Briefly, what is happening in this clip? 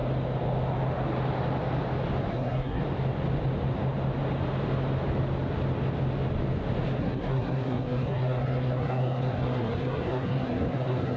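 Pair of GMD FP-9 diesel locomotives passing close with a steady engine drone.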